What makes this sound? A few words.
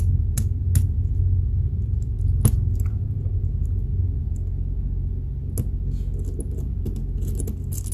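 lock cylinder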